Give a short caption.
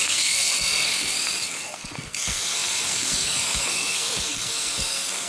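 Toy radio-controlled helicopter's small electric motor and rotors spinning with a high whirr and whine.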